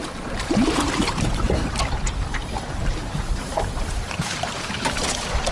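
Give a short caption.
Wind on the microphone and small waves lapping against an aluminium boat hull, with scattered knocks and clatter as a small Yamaha outboard motor is lifted onto the transom.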